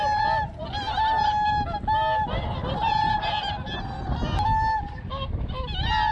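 A flock of whooper swans calling: many short honking calls overlapping one after another.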